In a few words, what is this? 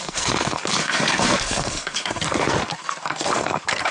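ice chisel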